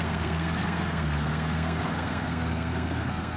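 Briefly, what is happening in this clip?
Farm tractor's diesel engine running steadily under work, with the rotary tiller churning through wet paddy mud.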